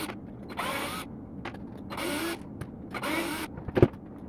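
Cordless drill-driver running in about five short bursts, each under half a second, its motor pitch rising and falling as it backs small screws out of an RC truck's plastic front bumper. A sharp click comes about 4 seconds in.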